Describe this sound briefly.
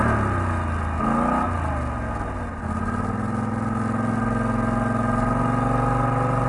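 Polaris ATV engine running as it drives along the trail.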